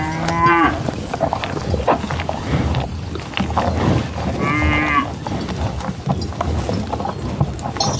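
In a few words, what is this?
cow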